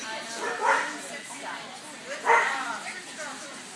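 Standard poodle barking twice, once about half a second in and again, slightly louder, under two seconds later, over murmuring voices.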